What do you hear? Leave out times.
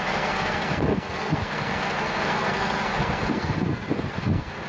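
A fire engine's diesel engine idles steadily.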